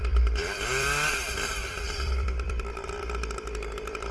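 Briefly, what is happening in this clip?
Echo two-stroke chainsaw cutting tree branches.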